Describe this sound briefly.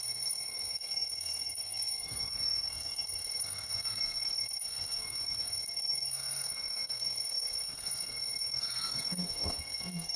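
Alarm clock ringing.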